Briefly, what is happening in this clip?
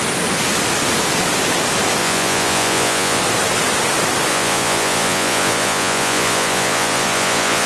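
Small river waterfall.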